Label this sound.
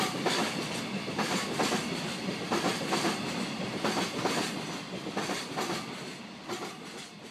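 freight train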